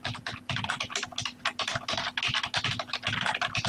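Computer keyboard typing: a quick, steady run of keystrokes, many to the second, as a line of text is typed out.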